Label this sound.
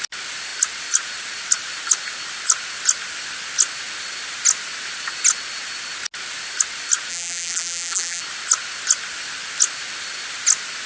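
bat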